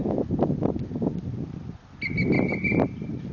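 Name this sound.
whistle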